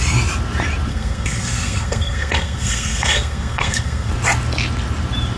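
A man breathing hard during burpees, with a heavy huffing exhale about once a second. There are sharp slaps on concrete a little under 2.5 seconds in and again about 3.5 seconds in as he lands, over a steady low hum.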